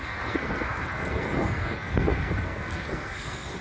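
Steady low outdoor rumble, with a single sharp thump a little after two seconds in.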